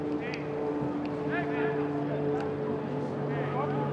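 Footballers' shouts and calls during a passing drill, with a few sharp ball strikes, over a steady low mechanical hum.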